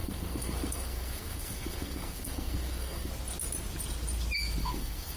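Puppies at play, mostly quiet, with one short high squeak from a puppy that drops in pitch about two-thirds of the way through.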